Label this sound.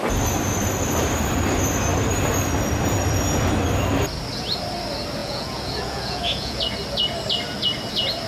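train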